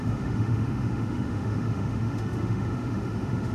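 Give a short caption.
Steady engine and road noise of a car driving along, heard from inside the cabin: an even low rumble with no breaks.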